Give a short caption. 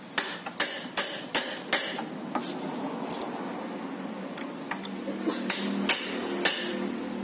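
Hammer blows on a steel drift, driving the new pivot pin into an LML Vespa's front suspension hub, metal on metal.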